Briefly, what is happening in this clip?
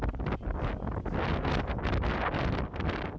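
Wind buffeting the microphones, a loud, gusting rumble that rises and falls unevenly and drowns out everything else.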